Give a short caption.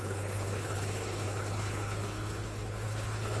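Heavy earthmoving machine's diesel engine running steadily, its pitch drifting slowly up and down.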